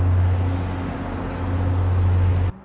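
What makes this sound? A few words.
hum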